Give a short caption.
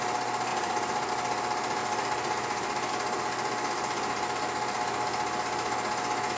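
Film projector running: a steady, unchanging mechanical whir with a constant hum tone.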